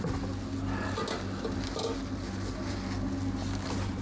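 A steady low machine hum from the sandwich counter's equipment. Over it come a few short clicks and rustles near the start, about a second in and about two seconds in, as gloved hands handle the toppings.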